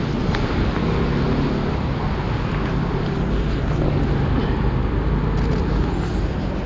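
Road traffic on a wet city street: vehicle engines running steadily under a constant hiss.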